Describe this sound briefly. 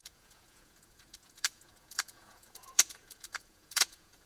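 Scattered sharp clicks and light taps of eating and handling food close to the microphone.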